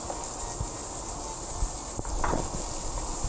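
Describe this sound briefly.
Onion-and-spice masala sizzling in hot oil in a nonstick wok as tomato puree is added and stirred in, with a few spatula taps.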